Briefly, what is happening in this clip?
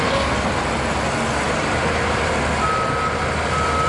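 Shantui crawler bulldozer's diesel engine running steadily as it pushes soil and rock.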